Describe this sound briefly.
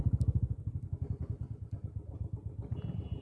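Royal Enfield Bullet 500's single-cylinder engine running with a steady, rapid thump.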